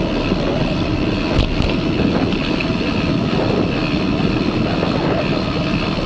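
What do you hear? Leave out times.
A steady motor drone, as of a vehicle running, with three sharp clicks or knocks scattered through it.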